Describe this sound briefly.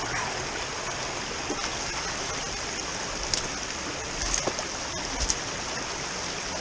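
Shallow mountain stream rushing over stones, a steady hiss of running water.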